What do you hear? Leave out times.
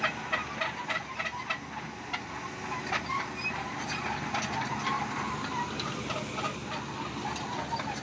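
Diesel engine running steadily as a Komatsu tracked excavator moves on the road, its steel tracks clicking and clanking on the pavement, with another diesel truck idling.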